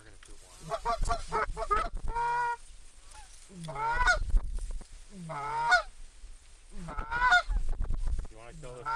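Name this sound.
goose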